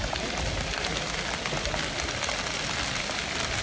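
Ground-level fountain jets splashing onto paving, a steady spattering hiss of falling water.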